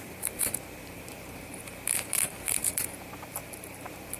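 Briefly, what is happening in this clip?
Pet mouse gnawing on a hard treat: faint, sharp little crunching clicks in quick clusters, with pauses between while it chews.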